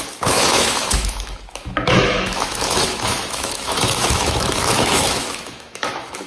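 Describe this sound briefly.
Shiny printed plastic wrapper of a Bauli chocolate Easter egg crinkling and rustling as it is handled and pulled off by hand.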